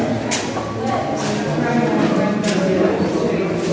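Indistinct talk of several people inside a cave passage, with a few sharp clicks, like footsteps on stone, among it.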